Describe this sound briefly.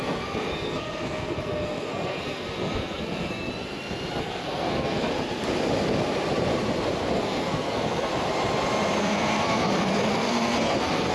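LiveWire electric motorcycle under way.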